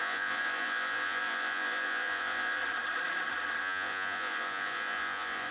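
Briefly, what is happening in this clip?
ASTM G77 pin-on-ring wear tester running, its steel pin rubbing on the spinning ring under a drip of White Lightning Clean Ride chain lube.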